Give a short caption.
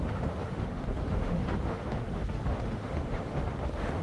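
Wind buffeting the microphone, with waves breaking on the beach.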